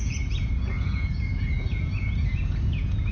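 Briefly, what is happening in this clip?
Many small birds chirping all through over a steady low outdoor rumble.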